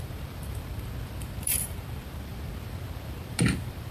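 Small brass lock pins from a disassembled euro cylinder clicking as they are taken out and dropped into a pin tray: a sharp click with a short metallic ring about two seconds in, another click near the end, and a few faint ticks.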